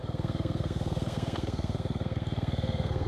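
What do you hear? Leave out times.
Yamaha YZ250FX's 250cc four-stroke single-cylinder engine revving up and down under throttle.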